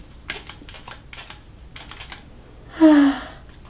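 A trigger spray bottle squirting water in a quick series of short hissing sprays, several in the first two and a half seconds. Near the end, a short vocal cry with a falling pitch.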